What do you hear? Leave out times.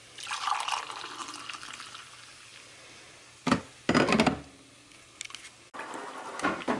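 Coffee poured from a glass carafe into a ceramic mug.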